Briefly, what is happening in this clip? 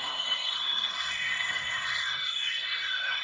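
Several emergency-vehicle sirens sounding at once as ambulances drive off on priority run.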